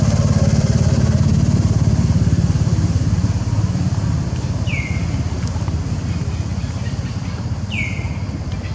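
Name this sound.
traffic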